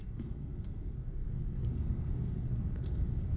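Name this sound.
wire connection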